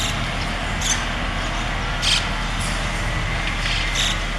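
Outdoor ambience: a steady background hiss and low hum, with a few short, high-pitched ticks scattered through it.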